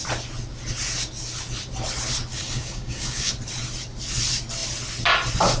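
Two paintbrushes stroking thick bronze plaster paint onto the rough, porous outside of a clawfoot tub: a run of soft scratchy brushing strokes, with one sharper stroke near the end.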